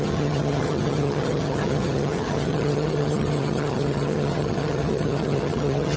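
Graphite pencil strokes scratching across vellum paper as the shading is worked in, over a steady background hiss and hum.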